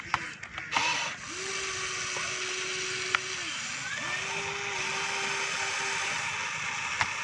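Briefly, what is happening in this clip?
Huina radio-controlled toy excavator's electric motors whining steadily as the arm and bucket move.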